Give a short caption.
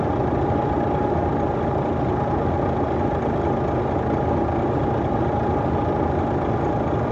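Heavy vehicle engine running steadily, with a constant whine over the engine noise.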